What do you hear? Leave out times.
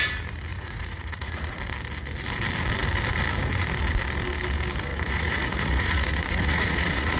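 MIG welding arc crackling and hissing steadily as weld is laid onto a steel shaft.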